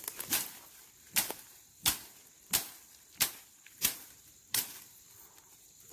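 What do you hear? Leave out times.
A wooden stick beating down dry thorny brush and grass.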